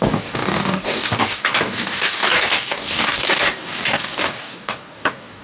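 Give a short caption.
Paper envelope being opened and a note pulled out.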